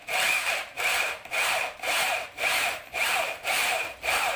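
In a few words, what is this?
drill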